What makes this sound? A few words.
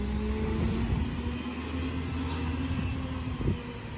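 garbage truck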